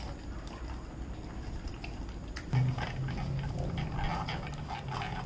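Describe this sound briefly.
Dogs eating from stainless steel bowls on concrete: scattered clinks and scrapes of the metal bowls amid eating noises.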